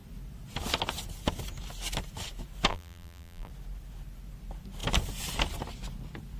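Clicks and rustling from objects being handled, in two bursts with a sharper click about two and a half seconds in, over a low steady mains-like hum.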